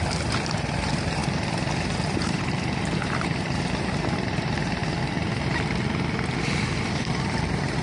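Steady low background noise with a few faint clicks.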